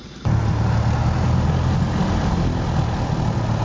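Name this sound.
aircraft engine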